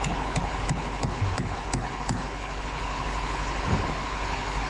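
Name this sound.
welder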